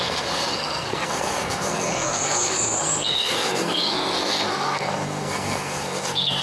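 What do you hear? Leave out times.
Woodland songbirds singing and calling: scattered high chirps.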